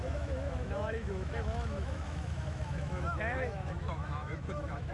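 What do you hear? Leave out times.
Tractor diesel engines running with a steady deep rumble, with many voices of a crowd over it.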